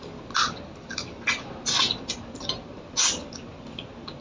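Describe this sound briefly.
A person chewing fried fish up close: a string of short, irregular clicks and smacks from the mouth.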